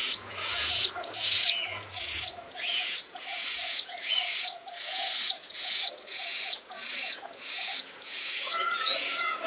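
Young, nearly naked parrot chick giving a steady run of short, raspy calls, about two a second.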